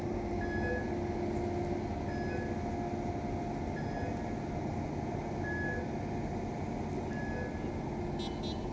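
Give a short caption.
Liebherr 550 mobile harbour crane running with a steady drone and hum.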